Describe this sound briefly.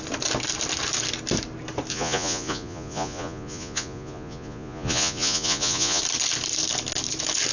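A trading-card box being handled, with scattered sharp clicks and taps.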